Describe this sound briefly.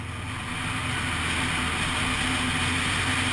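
Honda CBF600 SA motorcycle's inline-four engine running on the move, with a steady rush of wind and road noise that swells and eases.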